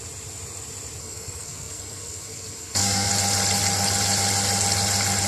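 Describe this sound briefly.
Chicken curry simmering quietly in a stainless saucepan.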